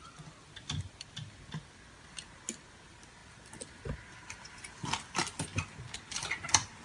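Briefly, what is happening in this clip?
Ferret's claws scrabbling and clicking on a wooden drawer cabinet.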